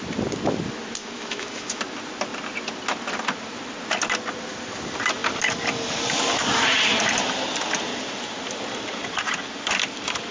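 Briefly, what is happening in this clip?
Scattered clicks, clinks and knocks of metal and plastic car parts and hand tools being handled and fitted at the front of an engine bay.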